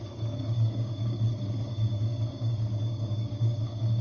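Faceting machine running: a steady low motor hum, with an uneven grinding noise from a gemstone held against the spinning lap.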